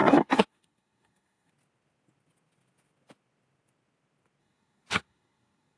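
Two short knocks from hobby horses being handled on their wall hooks: a faint tap about two and a half seconds in and a sharp knock about four and a half seconds in, in an otherwise quiet small room.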